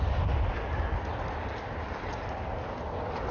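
Low, uneven wind rumble on the microphone, with faint footsteps of someone walking and a few faint clicks in the middle.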